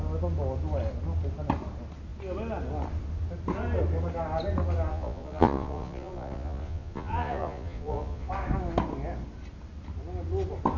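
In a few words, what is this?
tennis ball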